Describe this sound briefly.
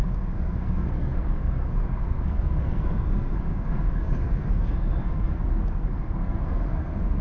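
Truck driving on a wet road, heard from inside the cab: a steady low rumble of engine and tyre noise, with a few faint ticks.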